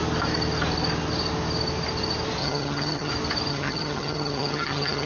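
An insect chirping steadily, a high pulsing note about three times a second, over a low steady hum. A few faint clicks come as the cart's metal shaft is fitted into the dog's harness.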